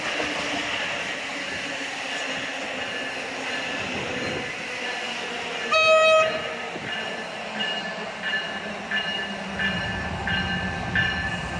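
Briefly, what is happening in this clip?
An NJ Transit bilevel train hauled by an ALP-46 electric locomotive rolling past, a steady rush of wheels and air.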